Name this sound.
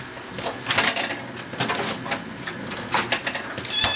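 cat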